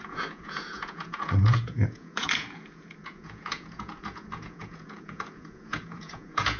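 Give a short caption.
Irregular small clicks and taps of hands working a CD player's transport mechanism loose from its mounting frame, small parts knocking against each other, with a few louder knocks.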